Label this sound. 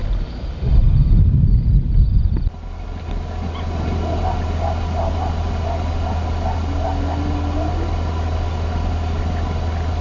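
engine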